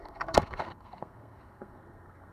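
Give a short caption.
Squirrel's claws and body knocking and scraping against the camera right at the microphone: a couple of single knocks.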